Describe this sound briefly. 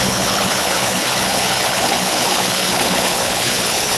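Twin Pratt & Whitney PT6A turboprop engines of a de Havilland Canada DHC-6 Twin Otter floatplane running as it taxis on the water at close range: a loud, steady propeller drone under a high turbine whine that drifts slightly lower in pitch.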